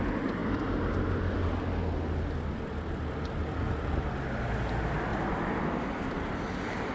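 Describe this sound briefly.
Wind buffeting an action camera's microphone during a road ride, a steady low rumble under road and traffic noise.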